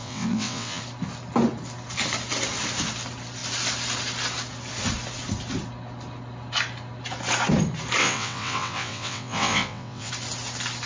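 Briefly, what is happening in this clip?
Handling noises from unpacking office chair parts: plastic wrapping and cardboard rustling, with a few knocks of parts being set down.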